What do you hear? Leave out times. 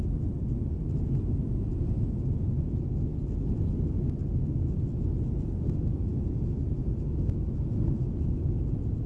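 Steady low roar inside the cabin of a Boeing 737-900ER in its climb after takeoff: the CFM56-7B engines and the airflow past the fuselage.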